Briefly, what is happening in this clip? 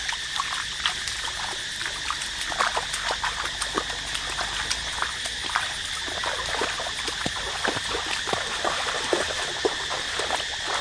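Steady chorus of frogs and insects, two constant high tones, with repeated splashes and sloshing of water from wading in the shallow flooded field.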